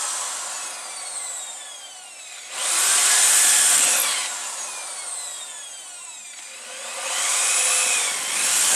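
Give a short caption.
Corded electric drill boring holes one after another through a wooden board.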